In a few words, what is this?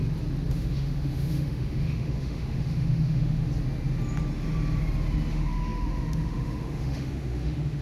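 engine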